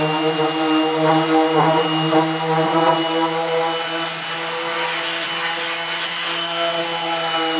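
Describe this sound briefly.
Corded electric orbital sander running steadily with a high whine, its pad sanding body filler on a car hood.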